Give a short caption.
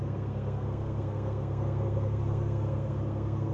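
Semi truck's diesel engine and road noise while cruising on the highway: a steady, low drone.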